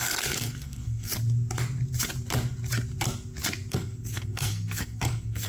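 Trading cards from a freshly opened booster pack being flicked one by one to the back of the stack, a light snap about three times a second, after a brief rustle near the start. A steady low hum runs underneath.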